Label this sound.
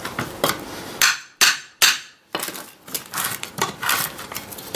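hammer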